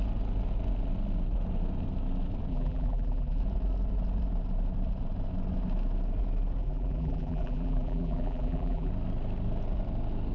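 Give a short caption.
Car audio subwoofers in a quarter-wave T-line enclosure playing very loud, steady deep bass, heard outside the vehicle close to its body.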